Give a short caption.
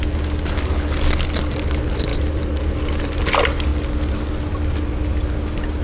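Water trickling and splashing in a home aquarium.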